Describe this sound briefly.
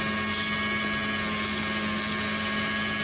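Slot car tire truer's small electric motor running steadily, spinning front tires against sandpaper to true them.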